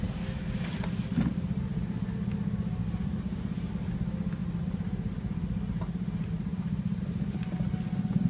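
A steady low mechanical hum with a fast flutter, growing louder near the end, with a few faint soft taps over it.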